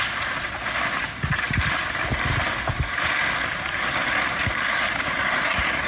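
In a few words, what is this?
skis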